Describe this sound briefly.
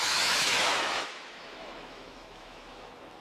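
Menshun Stinger Missile firework rocket.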